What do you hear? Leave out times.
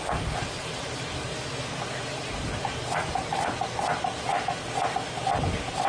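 Knife chopping an onion on a plastic cutting board.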